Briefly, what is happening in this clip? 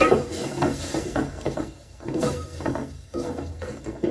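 Wooden spoon stirring and scraping in a metal cooking pot of stew.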